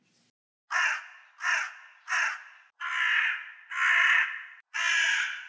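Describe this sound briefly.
Crows cawing.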